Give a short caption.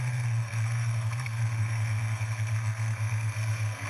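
Small drone's propellers and motors buzzing steadily and very loud, as heard from the camera riding on the drone.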